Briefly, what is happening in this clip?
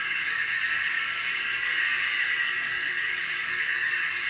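1987 Arctic Cat Cougar snowmobile's two-stroke engine running under way, heard from the rider's seat over a steady hiss.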